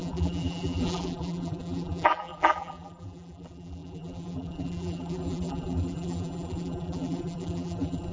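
Houston METRORail light rail train sounding two short horn toots about half a second apart, a little over one and a half seconds in, over a steady low rumble: the signal that the train is about to move off. The rumble dips after the toots and then slowly builds as the train starts to pull away.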